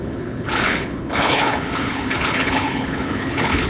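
A small machine buzzing in short spells of about a second each, with a quieter steady hum between them.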